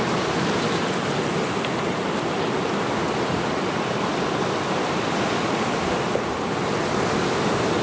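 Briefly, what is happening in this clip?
Sea waves breaking and washing over a rocky shore: a steady, continuous rush of churning surf and foam.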